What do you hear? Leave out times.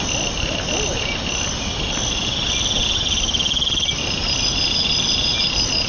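Night insects chirping in repeated high trills, one train after another.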